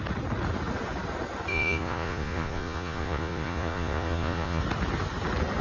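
Bajaj Dominar 250 motorcycle running on the road, its engine under a steady rush of wind. A brief high-pitched beep sounds a little under two seconds in.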